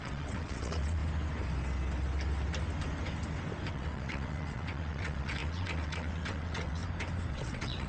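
Backyard chicken-run ambience: a low steady rumble, stronger between about one and three seconds in, with a run of short sharp clicks and faint chicken sounds in the second half.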